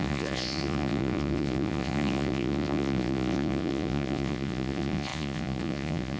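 Speedboat engine running at idle, a steady low rumble as the boat manoeuvres slowly, with a couple of sharp clicks near the end.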